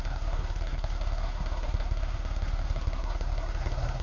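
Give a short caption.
Sonalika tractor's diesel engine running steadily, with a heavy low rumble.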